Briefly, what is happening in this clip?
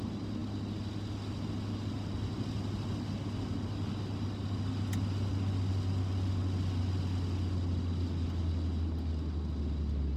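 1991 Honda Prelude Si's four-cylinder engine and road noise, heard from inside the cabin while driving.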